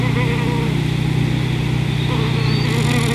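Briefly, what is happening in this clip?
Insects buzzing close by.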